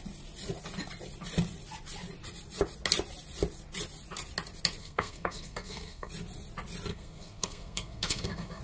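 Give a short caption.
Wooden spoon stirring sugar and chopped watermelon in a glass jar, knocking and clinking against the glass many times.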